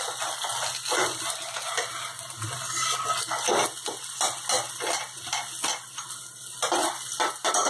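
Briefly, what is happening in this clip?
A steel spatula scrapes and clicks against a non-stick frying pan as it slides under a cutlet, lifts it and flips it over, in a run of irregular scrapes and taps.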